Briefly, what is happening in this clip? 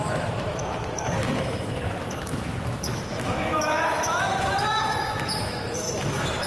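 Indoor basketball game: a ball bouncing on the hardwood court amid players' shouts and chatter, echoing in a large sports hall.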